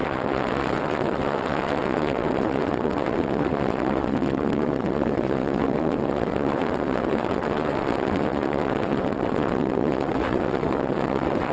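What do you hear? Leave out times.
Steady rushing noise of wind and the electric pusher motor and propeller of a TBS Caipirinha flying wing in flight, heard through its onboard camera's microphone.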